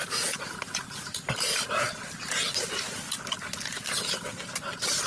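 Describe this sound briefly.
Hands tearing apart roasted meat laid on leaves: a run of irregular small cracks, crackles and rubbing as the meat and charred skin are pulled apart and the leaves crinkle.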